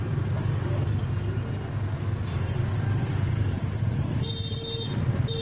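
Street traffic with a steady low engine rumble, and from about two-thirds of the way in a vehicle horn tooting in several short beeps.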